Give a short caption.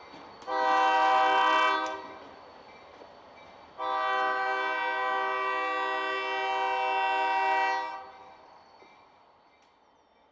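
Diesel locomotive's air horn sounding the grade-crossing signal.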